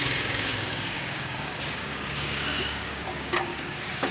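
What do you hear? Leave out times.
Irregular sharp metallic clicks and taps of pliers and hand tools working the metal clamps and bolts of a Swaraj tractor's air cleaner canister, come in quick runs. They sit over a rushing noise that swells and fades a few times.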